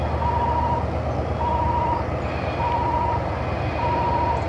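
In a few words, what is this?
crossing alarm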